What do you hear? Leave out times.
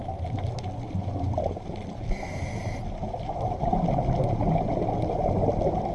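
Scuba diver's regulator breathing underwater.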